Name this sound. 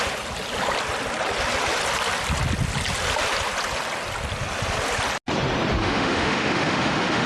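ocean waves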